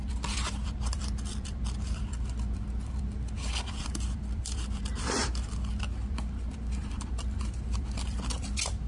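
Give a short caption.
Scissors cutting out a small scarab image printed on matte photo paper, a run of small snips with a few sharper clicks, over a steady low hum.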